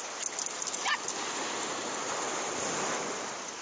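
Steady surf on a beach, with a dog giving two short high yips, one about a second in and one near the end.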